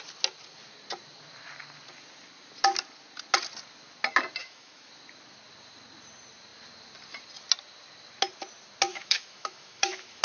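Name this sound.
knocks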